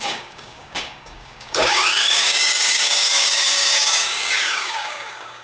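Hercules sliding compound miter saw: a few light knocks as a board is set in place, then the motor spins up with a rising whine about one and a half seconds in and cuts through the wood for about two and a half seconds. The motor then winds down with a falling whine.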